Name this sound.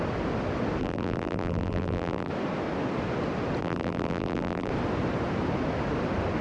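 river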